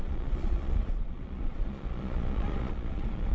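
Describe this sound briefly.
Car driving slowly along a grassy dirt farm track, heard from inside the cabin: a steady low rumble of engine and tyres on the rough ground.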